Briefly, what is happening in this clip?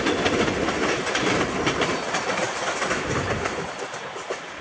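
Freight train tank cars rolling across a steel trestle overhead, the wheels clicking over the rail joints.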